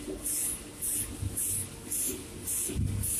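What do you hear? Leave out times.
Machinery running in a factory shed.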